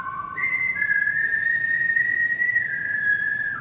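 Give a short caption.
A man whistling a tune.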